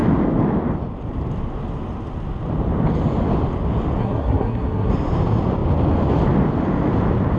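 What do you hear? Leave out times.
Wind buffeting the GoPro's microphone while cycling, a loud, gusty rumble mixed with tyre and road noise.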